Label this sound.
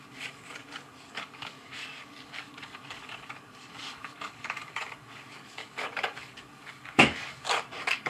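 scissors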